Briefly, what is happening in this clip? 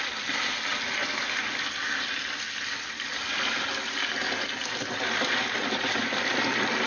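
Hot brine poured from a pot in a steady stream onto ice in a large plastic container, splashing and gushing.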